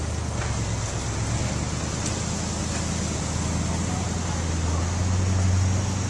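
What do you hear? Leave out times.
Monster buggy's engine running as it drives off.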